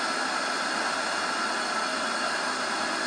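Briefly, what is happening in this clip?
A steady machine-like whir and hiss that does not change.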